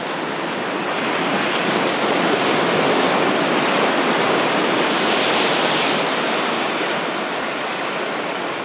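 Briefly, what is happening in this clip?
Ocean surf washing onto the beach.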